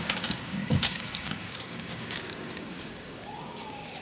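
Handling noise from a handheld camera being moved about: scattered light taps and rustles, with a thump about a second in. A faint tone rises and falls near the end.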